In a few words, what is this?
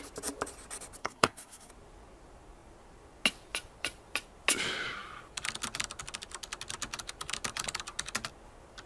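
keyboard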